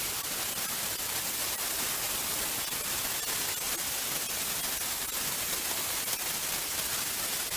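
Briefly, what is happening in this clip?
Prime Weld Cut 50DP plasma cutter torch cutting 1/4-inch diamond plate at a 30 amp setting.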